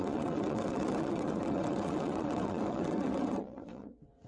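Bernina sewing machine stitching a seam through two layers of cotton quilting fabric, running steadily, then stopping about three seconds in.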